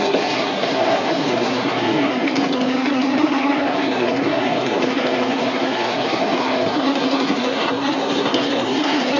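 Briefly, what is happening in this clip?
Homemade Pullmax-style power hammer, driven through a salvaged truck rear-axle differential, running steadily with its dies striking rapidly on sheet metal as a dish shape is worked.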